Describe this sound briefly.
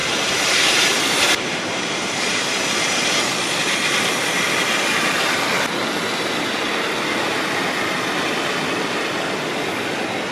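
Steady rushing noise of a river flowing.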